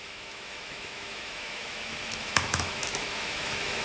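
Computer keyboard keys being typed: a short, quick run of clicks a little past halfway through, over a faint steady hiss.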